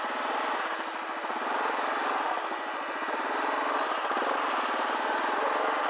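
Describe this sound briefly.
Yamaha ATV engine running steadily.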